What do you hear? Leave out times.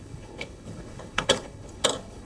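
A few small, scattered clicks and taps of plastic-sleeved spade connectors being worked off a washing machine heater's terminals and the wires being handled.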